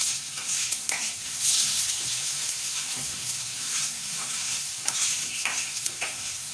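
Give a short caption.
Oil in a wok sizzling and crackling steadily as sugar-coated banana lumpia rolls (turon) shallow-fry on low heat, with louder spells of crackling now and then.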